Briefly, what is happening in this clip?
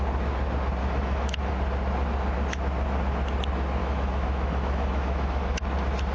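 Steady, loud low rumble of a ship under way heard from the open deck, wind and engine noise together. A few sharp clicks come through it.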